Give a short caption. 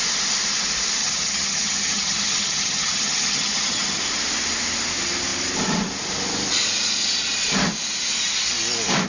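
LMS 'Black Five' 4-6-0 steam locomotive 45337 starting a train: a loud steady hiss of steam.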